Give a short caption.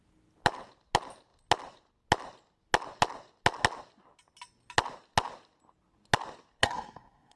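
STI 2011 pistol firing a fast string of shots, mostly in quick pairs, through a practical-shooting stage.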